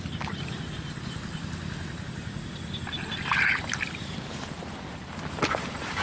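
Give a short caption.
Hands splashing and squelching in shallow muddy paddy water while grabbing fish, in short irregular bursts, with a few sharp clicks.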